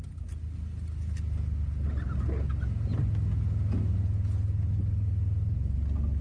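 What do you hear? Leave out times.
An AWD minivan's engine and drivetrain droning low inside the cabin as it drives a rough dirt forest track, with scattered knocks and rattles from the bumps.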